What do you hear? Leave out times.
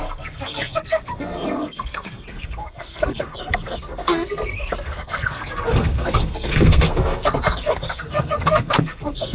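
A flock of chickens clucking continuously.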